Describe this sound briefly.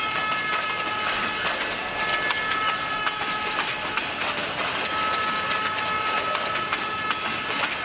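Freight cars rolling past at close range, wheels clattering steadily over the rail joints.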